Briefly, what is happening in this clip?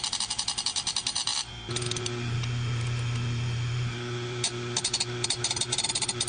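Oregon 520-120 bench chain grinder sharpening a chainsaw chain: a fast, even run of short grinding contacts as the wheel is tapped lightly against a tooth.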